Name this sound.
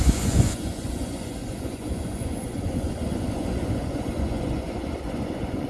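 train air brake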